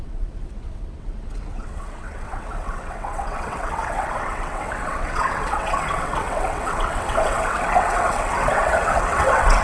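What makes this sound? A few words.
running water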